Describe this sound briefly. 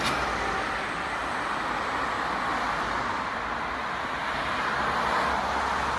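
Steady street traffic noise of cars on a busy city avenue, a continuous rumble and hiss that swells and eases slightly.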